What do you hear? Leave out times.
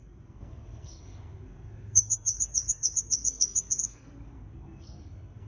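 Red-headed flowerpecker (kemade kepala merah) singing.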